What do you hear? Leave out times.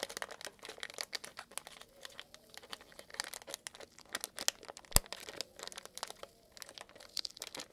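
Plastic ice cream wrapper crinkling and tearing as gloved hands open it.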